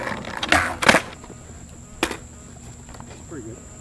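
Two loud, sharp knocks close together about a second in, then a fainter knock a second later.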